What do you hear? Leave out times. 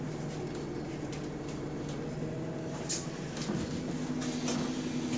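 Bus engine idling steadily at a stop, heard from inside the passenger saloon, with several sharp clicks and knocks from the open doors and passengers getting off.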